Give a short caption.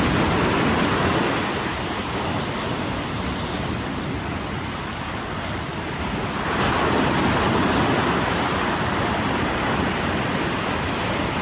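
Ocean surf washing up on a sandy beach.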